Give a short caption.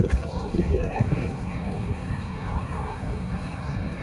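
Wind rumbling and buffeting on a phone's microphone, with faint voices in the background.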